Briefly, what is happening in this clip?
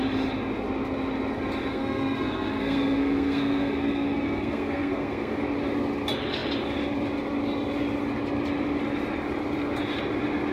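Interior of a NefAZ 5299 city bus under way.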